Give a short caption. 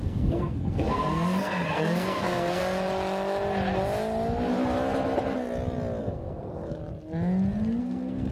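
Honda Civic hatchback's four-cylinder engine revved hard, its pitch climbing sharply several times and dropping back as the throttle is worked, with tyres squealing on the tarmac.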